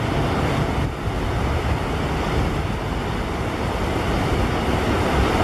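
Steady rushing outdoor noise with a low, fluctuating rumble; no distinct bird calls stand out.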